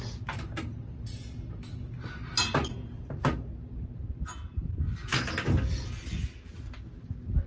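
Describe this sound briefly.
Metal hardware on a tree-stand strap clicking and clinking as it is handled.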